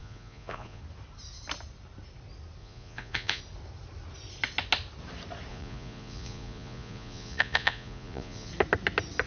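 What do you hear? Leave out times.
Wooden log rounds being tapped down into a soil floor with a hammer.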